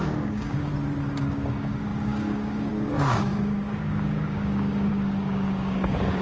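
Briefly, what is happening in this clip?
Dodge Challenger R/T's 5.7-litre Hemi V8 running at low revs in slow traffic, heard from inside the cabin. Its pitch sags and climbs a few times with speed, and a few short sharp noises sound over it.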